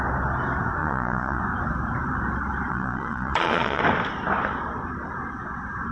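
A single sharp gunshot about three and a half seconds in, followed by about a second of rolling echo, over a steady open-air background noise.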